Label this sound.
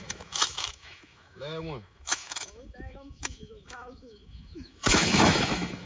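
shotgun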